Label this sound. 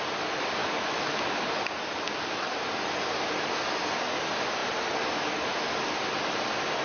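running water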